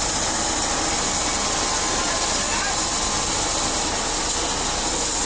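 Steady outdoor background noise with a constant low rumble of vehicles, with no distinct events.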